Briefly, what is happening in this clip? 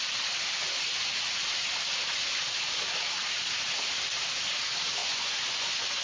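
Small waterfall splashing into a pool as a steady hiss of falling water.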